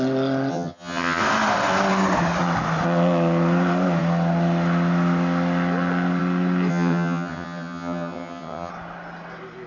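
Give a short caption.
Competition cars accelerating hard up a hillclimb course, engines revving high and rising in pitch through repeated gear changes.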